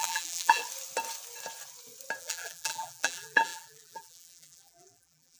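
Hot tadka of oil, fried onions and spices sizzling as it is poured from a pan onto haleem, with a spatula knocking and scraping the pan about six times, each knock ringing. The sizzle dies away about four seconds in.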